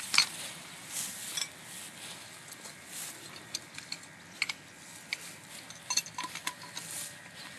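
Sharp metallic clicks and clinks, the loudest a single strike at the very start, then scattered ones and a small cluster about six seconds in: hand tools and fittings knocking on the cap and metal vault of a monitoring well as it is opened.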